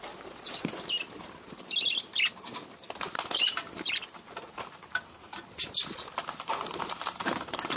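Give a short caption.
A flock of budgerigars fluttering their wings and giving short, high chirps, mixed with many small clicks.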